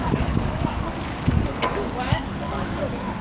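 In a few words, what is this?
cyclists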